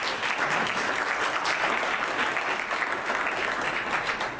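Audience applauding, a dense mass of clapping that fades away near the end.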